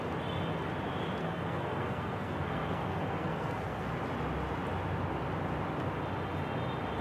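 Steady background noise with a low hum, unchanging throughout.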